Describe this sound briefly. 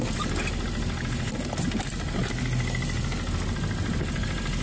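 Boat engine idling steadily, with occasional sharp knocks and clicks from handling on deck.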